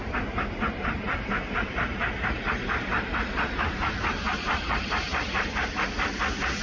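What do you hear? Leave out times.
Ivatt Class 2MT 2-6-2T tank locomotive No 41241 working a train under steam, its exhaust beats rapid and even, growing louder as it approaches.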